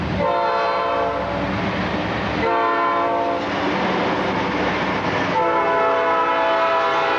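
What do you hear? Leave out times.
Norfolk Southern diesel locomotive's air horn sounding a series of long and short blasts for a grade crossing as the train approaches.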